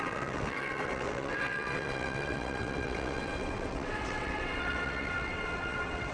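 Metro railcar sounds: a steady low rumble of the train with several high steady tones over it that change a few times.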